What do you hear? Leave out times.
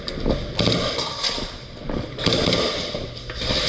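Airsoft guns firing: sharp pops at irregular intervals.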